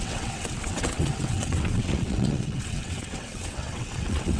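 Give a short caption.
Mountain bike riding down a steep, rough dirt trail: tyres on dirt and the bike rattling and knocking over bumps, over a heavy low rumble.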